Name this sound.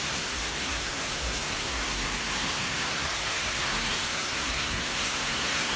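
rain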